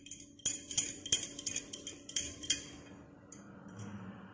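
Light metallic clinks and taps, about a dozen over two seconds, each with a brief bright ring, from hands handling dough beside a steel bowl of dry flour. Near the end comes a soft rustle of a dough ball being dipped and coated in flour.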